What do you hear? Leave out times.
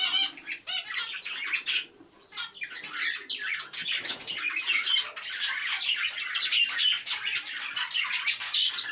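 Budgerigars chattering and chirping: a continuous stream of overlapping calls.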